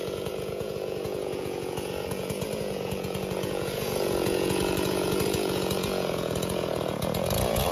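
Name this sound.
chainsaw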